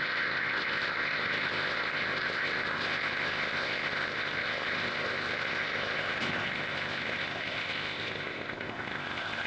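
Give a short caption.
Hyundai Shehzore pickup truck's diesel engine idling steadily.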